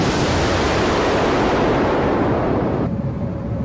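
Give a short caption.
Gunfire.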